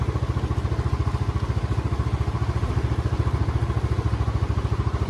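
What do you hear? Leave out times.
Motorcycle engine running steadily at low speed with a fast, even pulse.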